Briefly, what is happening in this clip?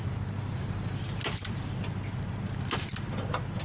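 Chicken wire being handled and fastened to a wooden coop frame.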